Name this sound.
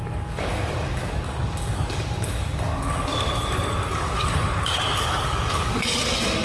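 table tennis ball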